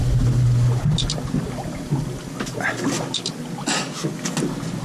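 Sea water lapping and trickling against a small boat's hull, with scattered small clicks and knocks. A low steady hum stops about a second in.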